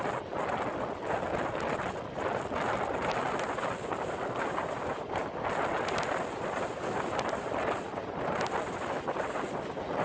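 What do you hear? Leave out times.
Wind rushing over the microphone from a fast-moving passenger train, with the steady rumble of the coaches running on the rails and scattered short clicks from the wheels and track.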